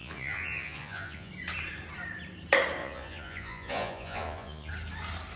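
Young fowl calling with short chirps throughout. There is one sharp knock about two and a half seconds in, and near the end seed rattles as it is poured from a tin into a plastic feeder.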